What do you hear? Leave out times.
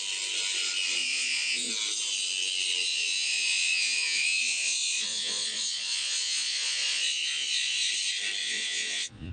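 Angle grinder with an abrasive disc grinding the bevel of a steel axe blade: a steady high-pitched grinding hiss whose pitch shifts as the disc moves along the edge.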